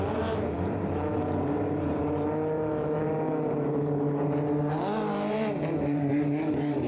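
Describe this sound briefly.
Engines of racing Thai longtail boats running at high revs, several engine notes overlapping, their pitch rising and falling as the boats speed past.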